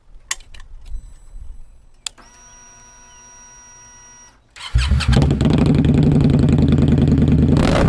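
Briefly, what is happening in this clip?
Indian Scout Sixty's V-twin started up: a few clicks as the ignition is switched on.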